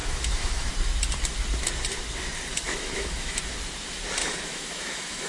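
Deep rumble of wind and handling noise on a mountain biker's camera microphone, with scattered clicks and rattles from the bicycle on a stony uphill trail. The rumble dies away about four seconds in.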